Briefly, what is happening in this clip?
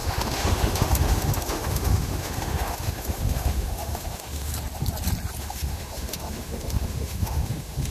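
Hoofbeats of horses walking on a dirt arena, with indistinct voices of people talking in the background.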